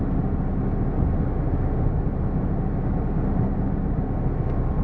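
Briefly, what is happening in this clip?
Interior sound of a Hino PDG-KV234N2 city bus running, with its diesel engine note steady under road and cabin noise.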